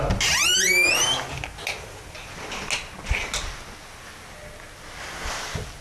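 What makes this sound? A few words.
door hinge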